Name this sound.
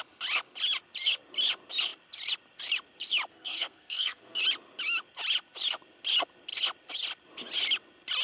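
predator call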